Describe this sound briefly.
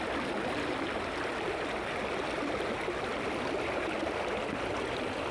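Shallow stream running over stones, logs and branches: a steady rippling of water.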